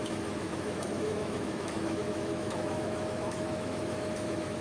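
Sawmill machinery running, a steady mechanical drone with a constant hum.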